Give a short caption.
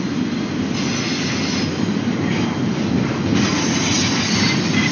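Double-stack intermodal well cars of a freight train rolling past, a steady rumble of wheels on rail, with high steel-wheel squeal coming and going as the cars pass.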